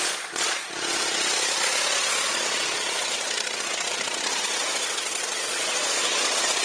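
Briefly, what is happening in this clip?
1923 Indian motorcycle's V-twin engine running hard with a rapid, rattling exhaust as it circles the wall of a wooden Wall of Death drum.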